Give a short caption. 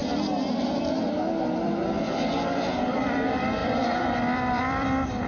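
Several Beetle-class autocross cars racing on a dirt track, their engines revving up and down, rising and falling in pitch as they accelerate and lift through the corners.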